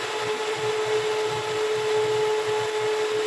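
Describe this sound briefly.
Steady machine hum with one constant pitched tone and an even whirring noise over it, unchanging throughout.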